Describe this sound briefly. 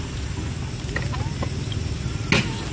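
Chickens clucking faintly in the background.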